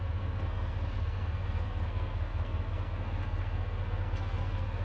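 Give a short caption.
2020 Chevrolet Silverado HD's L5P Duramax diesel V8 idling with a steady low drone.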